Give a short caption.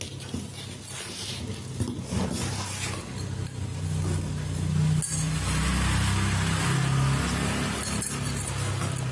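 Scattered light taps, clicks and clinks as two kittens scuffle and paw at each other on a cardboard box strung with rope on metal posts.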